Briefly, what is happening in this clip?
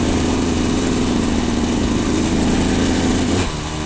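Dirt bike engine under way, running loud, its pitch dropping and climbing again several times as the throttle is closed and opened.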